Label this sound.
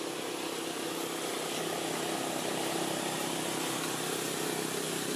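engine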